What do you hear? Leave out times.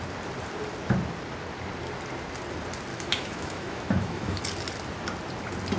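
Konda kavum batter deep-frying in a pan of hot oil: a faint, steady sizzle with scattered small pops and crackles.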